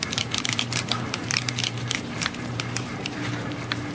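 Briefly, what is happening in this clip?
Knife cutting and scraping through raw salmon flesh and skin on a wooden board.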